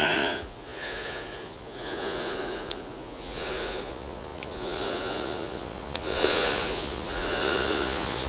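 A man breathing audibly through his nose in slow, repeated breaths while he works with his hands, with a few light clicks from handling small fishing tackle.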